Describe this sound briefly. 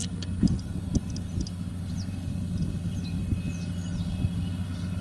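Deutz-Fahr tractor's diesel engine running at a steady, even pace while it pulls a spreader across the field.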